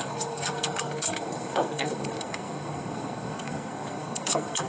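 Light metallic clicks and taps of a hitch pin being worked through the holes of a trailer-hitch flag pole mount: a scatter of clicks in the first two seconds, then two more near the end.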